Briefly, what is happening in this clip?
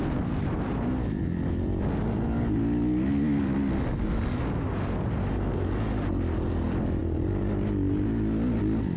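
Dirt bike engine being ridden, its pitch rising and falling again and again as the throttle opens and closes.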